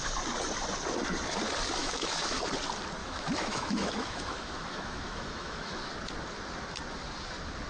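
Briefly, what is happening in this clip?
A hooked smallmouth bass thrashing and splashing at the surface beside a kayak, in about five bursts of splashing.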